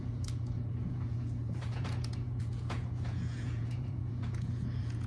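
A steady low hum with a few faint clicks and crinkles as a cookie's plastic wrapper and a small decorating packet are handled.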